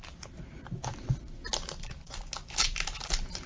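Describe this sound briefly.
Foil wrapper of a trading-card pack crinkling and tearing as it is opened by hand, faint. A few light clicks come first.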